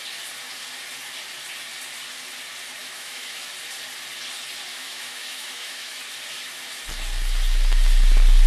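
Shower head spraying water, a steady hiss. About six and a half seconds in, a deep low drone fades in and swells to become the loudest sound, with a sharp tick near the end.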